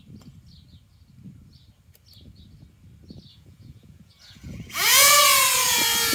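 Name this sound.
drone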